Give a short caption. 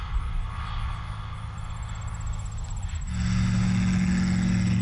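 Light single-engine bush plane on a grass strip.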